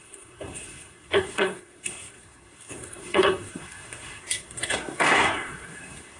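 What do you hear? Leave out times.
Steel spatula scraping and knocking on a dosa pan while potato filling is spread over the dosa: about six separate clinks and scrapes.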